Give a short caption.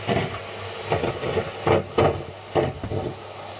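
Numatic James canister vacuum cleaner running steadily while its floor tool sucks up deflated rubber balloons. Irregular knocks and rattles.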